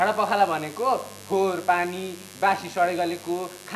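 A person talking over a steady low electrical hum in the recording.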